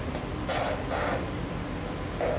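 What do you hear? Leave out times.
Black marker pen drawing on paper: faint scratching strokes of the tip.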